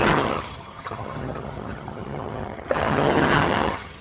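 Sea surf washing in on the shore: two swells of wave noise about three seconds apart.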